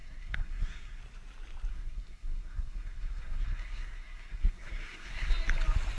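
Pool water lapping and sloshing against a waterproof action-camera housing at the surface: a steady low rumble with a few short knocks. Splashing grows louder near the end.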